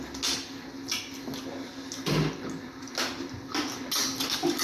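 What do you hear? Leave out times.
Eating sounds: irregular wet mouth smacks and chewing clicks as fufu and egusi soup are eaten by hand, with fingers squishing the food, over a steady low hum.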